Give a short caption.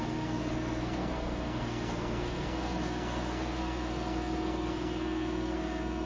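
An engine running steadily at a nearly constant speed, loud and even, with only small shifts in pitch.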